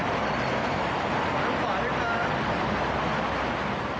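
Steady, loud traffic noise from road vehicles, with faint voices under it.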